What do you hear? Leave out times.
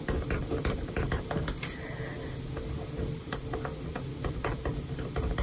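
Pen writing on a planner page: a run of small, irregular scratches and clicks of the tip moving on the paper.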